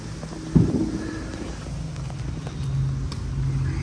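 Electric drivetrain of a Razor MX350 mini dirt bike converted to a 48 V MY1020 1000 W brushed motor with chain drive, running as a steady hum that grows stronger after about three seconds. A sharp knock comes about three-quarters of a second in.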